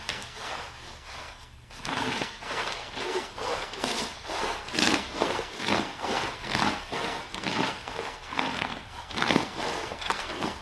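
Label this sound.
scrub brush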